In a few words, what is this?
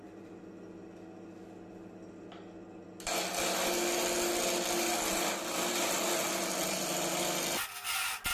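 wood lathe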